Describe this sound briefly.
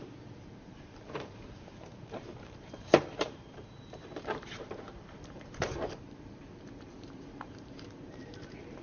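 Hands unpacking a boxed collectible figure: scattered clicks and taps of plastic and packaging being handled, with some crinkling.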